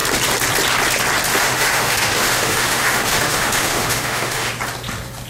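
Audience applauding faintly, the clapping dying away near the end.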